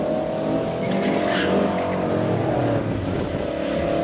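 BMW 840's V8 accelerating hard down a drag strip, its pitch climbing, then dipping briefly at a gear change about two and a half seconds in before pulling on. It runs smoothly and picks up quickly.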